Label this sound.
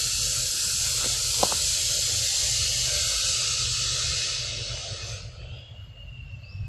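hiss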